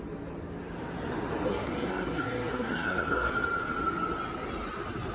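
New York City subway train pulling into an underground station: a loud rumble of the cars, with a single whine from about two seconds in that falls steadily in pitch as the train slows.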